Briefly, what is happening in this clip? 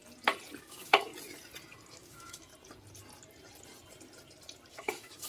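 Wooden ladle serving thick okra curry from a clay pot into a steel bowl: faint wet drips and plops of gravy with scattered light knocks of the ladle against the vessels.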